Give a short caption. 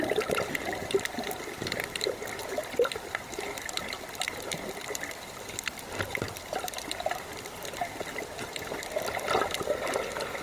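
Underwater sound picked up by a camera on a coral reef: a steady gurgling, trickling water noise with scattered sharp clicks and crackles throughout.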